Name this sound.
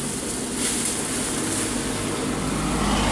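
vehicle engine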